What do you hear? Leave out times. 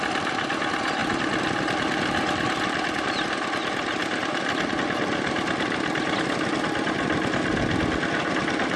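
Kubota RT120 single-cylinder diesel engine on a two-wheel walking tractor running steadily with an even chugging beat while its cage wheels work through a flooded rice paddy.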